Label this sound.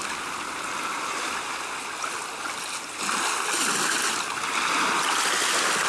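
water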